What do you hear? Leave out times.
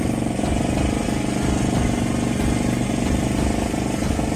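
An engine running steadily at an even pitch, a continuous low drone.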